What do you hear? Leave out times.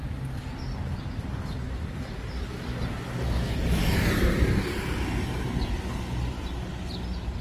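Road traffic.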